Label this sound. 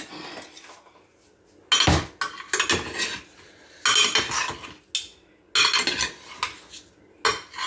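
baking tray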